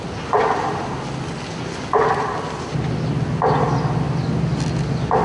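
Four slow, evenly spaced strokes about a second and a half apart, each fading quickly, over a faint low hum: a beat marking a minute of silence.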